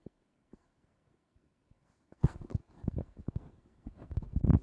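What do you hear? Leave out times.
Handling noise from a phone being moved about: irregular knocks and rubbing against the device.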